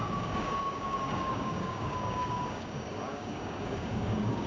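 New York City subway train running along elevated track with a steady rumble, and a thin metallic squeal whose pitch slides slowly down and fades a little past halfway.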